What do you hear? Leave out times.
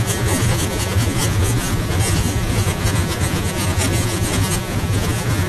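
Broad-nib TWSBI Go fountain pen faintly scratching across journal paper while writing a line of handwriting, with a steady low hum underneath.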